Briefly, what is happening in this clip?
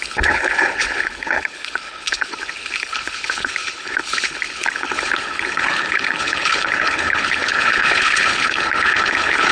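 Mountain bike being ridden over a rough forest trail: a continuous clatter of rapid clicks and knocks from the bike rattling and its tyres on dirt and leaf litter.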